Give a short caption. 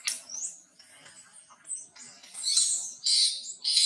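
Birds chirping.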